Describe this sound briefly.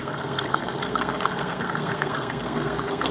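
Thick chicken curry bubbling as it simmers in a metal pot, with a metal ladle stirring it and clicking against the pot now and then.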